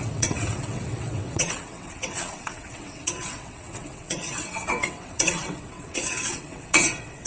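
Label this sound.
stirring in pan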